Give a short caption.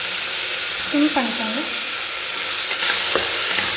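Onions, slit green chillies and ginger-garlic paste sizzling as they fry in an aluminium pressure cooker, with a spatula scraping and clicking against the pot as they are stirred.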